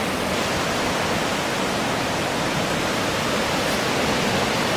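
Flood-swollen river rushing through rapids: a steady, even wash of water noise.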